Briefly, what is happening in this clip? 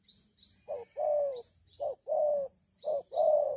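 Spotted dove cooing.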